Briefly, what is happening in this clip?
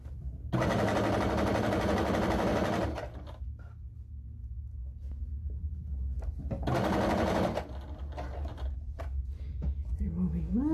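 Electric home sewing machine stitching a zipper to a bag lining in stop-start runs.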